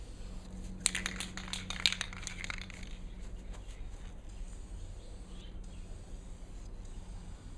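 Aerosol spray can being shaken: a quick run of sharp metallic rattles from the mixing ball, starting about a second in and lasting under two seconds.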